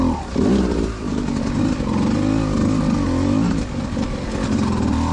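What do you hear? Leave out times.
Beta 200 RR two-stroke dirt bike engine being ridden through technical trail.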